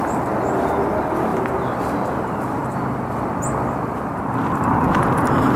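A horse walking on a dirt trail, its hooves plodding softly and steadily, a little louder near the end. A brief high bird chirp a little past halfway.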